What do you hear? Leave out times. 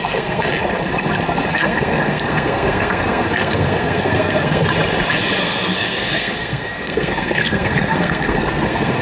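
Scuba diver breathing through a regulator underwater.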